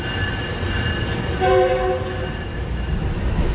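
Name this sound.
train horn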